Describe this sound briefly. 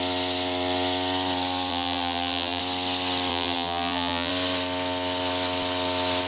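Tabata 32 cc two-stroke backpack brush cutter running at high throttle while its eight-line nylon trimmer head cuts tall grass.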